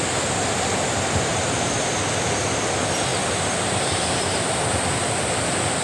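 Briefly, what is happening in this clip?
Steady outdoor background hiss.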